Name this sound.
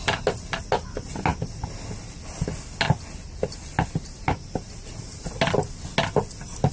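kitchen clicks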